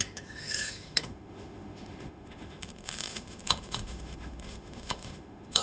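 Light clinks of cutlery against dishes: a handful of sharp taps spread out, with two brief crisp scrapes between them.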